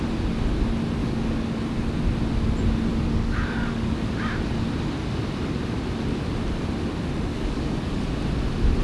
Ballard Locks - Ballard Locks #1
The Hiram M. Chittenden Locks, popularly known as the Ballard Locks, raise and lower boats traveling between freshwater Lake Washington and saltwater Puget Sound, a difference of 20 to 22 feet (depending on tides). A couple hundred yards downstream is a scenic overlook, almost directly beneath the Burlington Northern trestle bridge shown on the cover. From that spot we hear a portrait of commerce in 3-dimensions: by land, by air and by sea.
Major elements:
* The distant roar of the lock spillway and fish ladder
* Alarm bells signifying the opening of a lock
* Boats queuing up to use the lock
* Two freight trains passing overhead (one long, one short)
* A guided tour boat coming through the lock
* Planes and trucks
* Two walkers
* Seagulls and crows